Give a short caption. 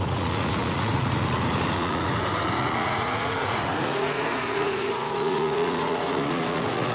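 Two drag-race launches by pairs of muscle cars. Engines hold steady revs on the line.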